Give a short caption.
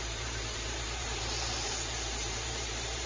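Belt grinder running steadily under the hiss of a mist coolant system, while a 52100 steel knife blade is convex-ground against the belt over a felt-padded flat platen to thin its edge.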